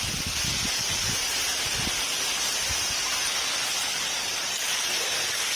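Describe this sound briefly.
Heavy rain falling steadily, a dense even hiss.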